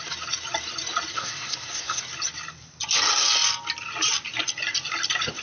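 Wire whisk stirring caramel sauce in a copper saucepan, its wires ticking and scraping against the metal, with a louder hissing swish lasting under a second about three seconds in.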